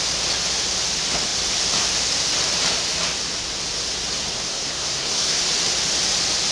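Steady, fairly loud hiss with a low electrical hum underneath, the background noise of a recording or call line, with no voices.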